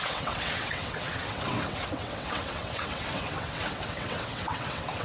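Water splashing on a wet concrete floor as hands scrub the wet skin of slaughtered pigs: a steady hiss with scattered small splashes and taps.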